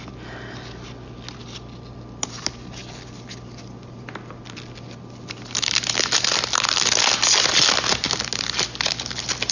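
A plastic foil trading-card pack being torn open and its wrapper crinkled: a loud crackling run of about five seconds that starts around five and a half seconds in. Before it, only a few faint clicks.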